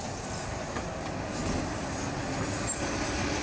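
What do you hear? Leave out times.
Sound Transit Express articulated bus driving past, its engine running with a steady hum.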